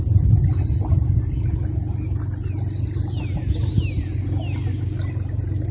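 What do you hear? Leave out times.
Several songbirds singing, with rapid high trills and short down-slurred whistles, over a steady low motor hum.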